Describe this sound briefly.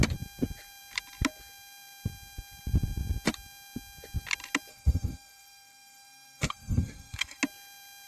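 Wind buffeting the microphone in irregular gusts, with a steady faint whine from a faulty microphone underneath.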